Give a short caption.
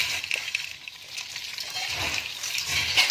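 Dry, crisp fried snack mix (sev, boondi and peanuts) rustling as hands toss and stir it in a steel bowl, in repeated surges.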